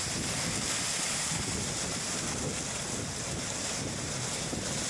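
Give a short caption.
River ice going out: broken ice floes grinding and crunching against each other and up the bank in a steady crackling rush, mixed with wind on the microphone.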